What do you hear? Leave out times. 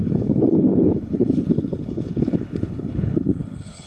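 Electric motor and propeller of a Dynam Beaver RC model plane whining as it passes low for a touch-and-go.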